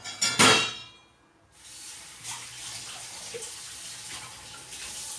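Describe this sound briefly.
Water running from a tap into a vessel, drawn to measure out for sugar syrup, with clatter and knocks of metal kitchen utensils.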